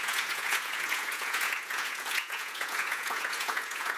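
Audience applauding steadily at the end of a poem.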